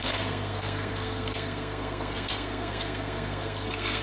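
Steady low machine hum in the room, with a few faint light clicks and scrapes as a wooden stick is drawn through soft fudge in a paper-lined metal tray.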